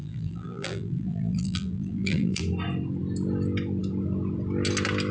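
Irregular sharp metallic clicks and taps of hand tools and parts on the exposed rocker arms and camshaft of a Toyota Corolla's cylinder head. The loudest click comes about two seconds in. A low steady hum runs underneath.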